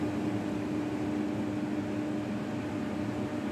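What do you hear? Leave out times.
Fortuner 100 kVA silent diesel generator set running steadily.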